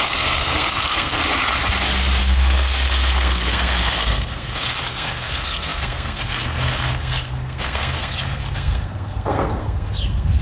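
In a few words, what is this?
sheet rustling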